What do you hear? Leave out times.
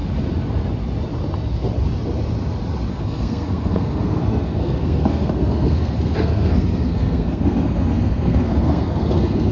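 CSX mixed freight train rolling past, a steady loud rumble of the train on the rails.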